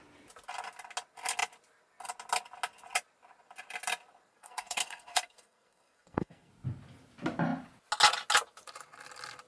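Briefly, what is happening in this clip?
Hands mounting a plastic power socket on a steel electrical enclosure: irregular clicks, taps and clusters of light metallic clinking from screws and parts against the steel cabinet, with pauses between.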